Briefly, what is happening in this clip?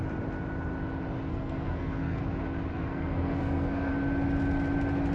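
Dennis E40D double-decker bus drivetrain heard from the upper deck under way: a steady engine rumble with a steady whine.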